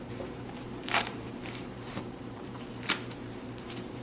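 Cloth diaper cover being fitted and fastened over a folded prefold diaper: soft fabric handling, a short rustle about a second in, and a brief sharp click about three seconds in.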